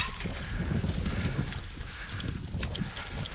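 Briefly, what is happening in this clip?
Bicycle rolling over a sandy, bumpy dirt trail: the bike rattles and clicks over the bumps while riding wind buffets the microphone with a low rumble and hiss.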